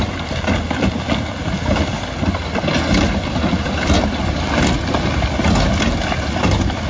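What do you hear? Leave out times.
Bulldozer diesel engine running steadily.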